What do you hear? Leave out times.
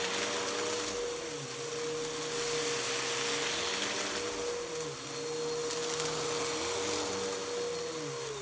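Bissell PowerForce upright vacuum running on carpet, its motor pitch dipping and rising in a slow rhythm as it is pushed back and forth.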